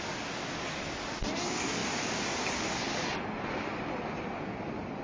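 Fast muddy floodwater rushing down a street in flood: a steady, loud rushing noise, with one sharp knock about one and a half seconds in. The sound turns duller a little past halfway.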